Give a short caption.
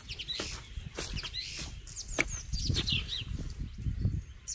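A wooden stick digging and jabbing into dry, crumbly soil, giving irregular knocks, scrapes and dull thuds.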